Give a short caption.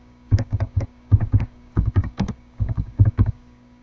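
Computer keyboard typing.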